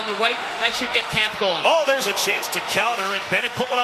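Ice hockey play heard at rink level: sharp clacks of sticks and puck and the scrape of skates on the ice, repeated every fraction of a second, over arena crowd noise and voices.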